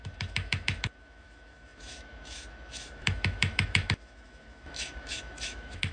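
Plastic dig-kit tool scraping and picking at a hard, chalky diamond-shaped block in quick strokes. The strokes come in three runs: one in the first second, one around the middle, and one near the end.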